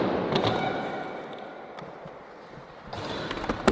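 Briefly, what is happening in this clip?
Skateboards on a concrete skatepark.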